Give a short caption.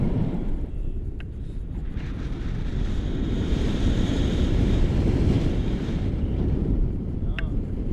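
Airflow buffeting an action camera's microphone during a tandem paraglider flight.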